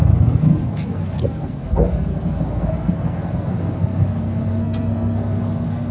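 Isuzu PJ-LV234L1 city bus's diesel engine running, heard from inside the passenger cabin, with light rattling clicks and a single thump about one and a half seconds in.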